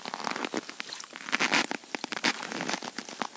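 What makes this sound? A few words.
ice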